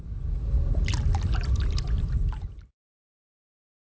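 Water gurgling and splashing with bubbly drips over a low rumble, swelling up in the first second and cutting off abruptly about three seconds in.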